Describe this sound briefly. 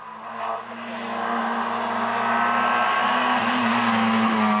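Small hatchback competition car on a hill climb, driven flat out at close range.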